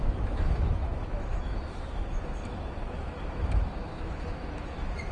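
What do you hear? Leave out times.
Low, steady rumble of a diesel locomotive.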